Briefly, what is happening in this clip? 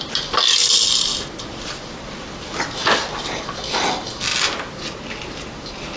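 Plastic toys on a baby's activity center rattling and clattering as a baby grabs and spins them, including the roller drum on its tray.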